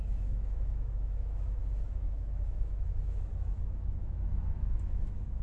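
Steady low rumble of a double-decker bus in motion, engine and road noise heard from inside on the upper deck.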